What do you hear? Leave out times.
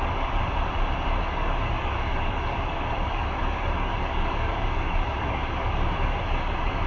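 Steady rumble and rolling noise of a moving passenger train, heard from inside the carriage.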